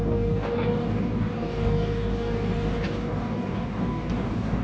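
Excavator's diesel engine running steadily with a constant whine as its bucket digs wet muck out of a trench. A couple of faint knocks come through.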